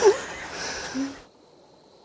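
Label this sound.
laughter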